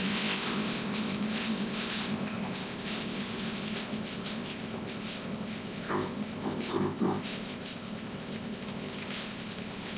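A long slicing knife drawn back and forth through a smoked boneless leg of lamb on a wooden cutting board, making faint soft scraping strokes, with a steady low hum underneath.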